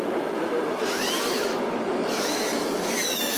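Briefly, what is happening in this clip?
High-pitched whine of a radio-controlled model's small electric motor and gearbox, rising and falling in pitch as it speeds up and slows, over a steady hall murmur.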